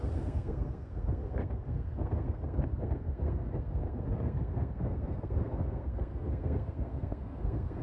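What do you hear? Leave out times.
Wind buffeting the microphone of a moving car, a steady loud rumble over road and tyre noise.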